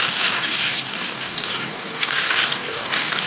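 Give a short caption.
A cake of dried red dirt crumbled by hand into a basin of water: crumbs and clumps of soil falling and splashing into the water, with sloshing as the hands work through the mud. It comes in irregular bursts.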